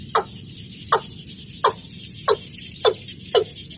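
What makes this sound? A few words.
bird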